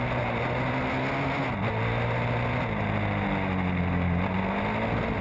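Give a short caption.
Sport ATV engine under way, its pitch rising and falling with the throttle.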